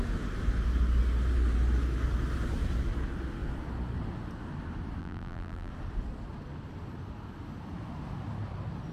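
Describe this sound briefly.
Road traffic going by on a busy highway: a steady rush of passing cars.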